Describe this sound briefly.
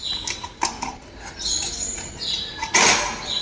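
Plastic bottom canopy of a ceiling fan being handled and slid down the downrod.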